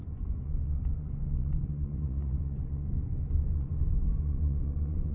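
Steady low road and engine rumble inside a moving car, picked up by a phone mounted on the dash.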